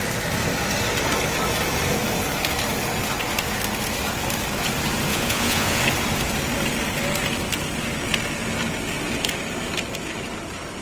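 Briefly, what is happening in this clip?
N-scale model trams running on the layout's track: a steady running noise of their small motors and wheels on the rails.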